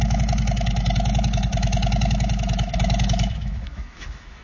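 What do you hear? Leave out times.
Harley-Davidson Tri Glide Ultra V-twin engine running through aftermarket Rush 4-inch exhaust pipes.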